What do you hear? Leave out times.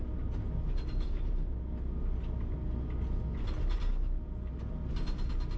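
Hydraulic breaker on a Volvo excavator hammering broken concrete piles, a rapid, continuous run of blows over the excavator's steady engine drone, heard from inside the cab.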